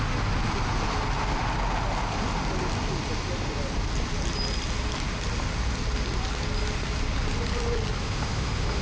Poznan, Sobieskiego housing estate - paiting a zebra
Two workers painting a zebra crossing with spray paint. one operating the machine the other shaking the cans, separating the empty ones, knocking them on the road. Talking. Hum of the industrial vacuum cleaner coming form the auto cleaner in the background. Sounds of the nearby tram loop.